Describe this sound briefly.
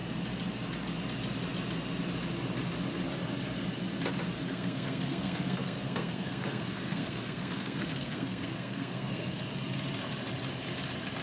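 N-scale model trains running on a modular layout: a faint steady whir of the small locomotive motors and wheels on the rails, with a few scattered clicks.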